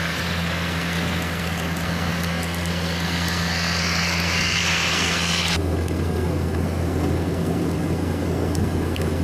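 Steady low engine drone with a rushing, tyre-on-slush noise that swells over a few seconds, then cuts off abruptly about five and a half seconds in, leaving the low drone. A single sharp click comes just after the start.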